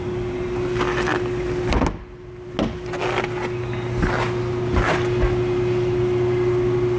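Two sharp thunks about a second apart, the first the loudest, with a few fainter knocks later, over a steady low hum.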